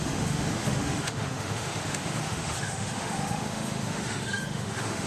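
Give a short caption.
Street traffic heard from an open passenger cart riding among motorcycles: a steady mix of small motorcycle engines and road noise.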